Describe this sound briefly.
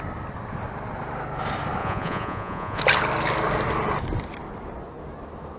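Cast with a Daiwa Pixy baitcasting reel: a click.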